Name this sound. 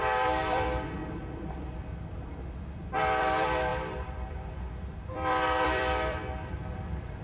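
train horn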